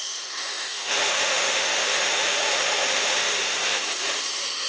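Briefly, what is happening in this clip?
Foley single-blade relief grinder's abrasive wheel grinding the relief on the blades of a Toro 11-blade greens mower reel: a steady hiss of metal on stone over a constant motor hum.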